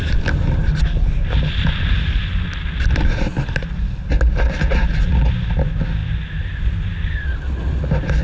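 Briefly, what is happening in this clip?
Wind buffeting the camera microphone in paragliding flight.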